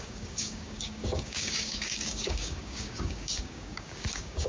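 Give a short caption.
Yeast dough being torn into small pieces by hand and handled on a kitchen scale: faint, scattered soft tearing and tapping sounds.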